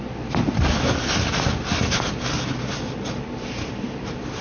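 Small handling sounds of a folding knife and its parts on a wooden tabletop: a quick run of light clicks and taps about half a second in, then faint rustling.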